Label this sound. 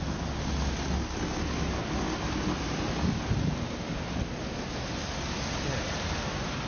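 traffic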